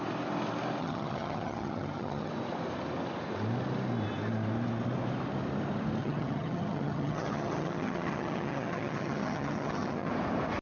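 City road traffic: a steady wash of passing cars, taxis and buses. About three seconds in, a low engine note rises and then holds for a couple of seconds. The sound cuts out for an instant near the end.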